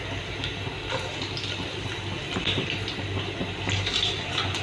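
Curry leaves, fresh coconut pieces and green chillies sizzling faintly in hot oil in a pan, with scattered small crackles and one louder click a little past halfway.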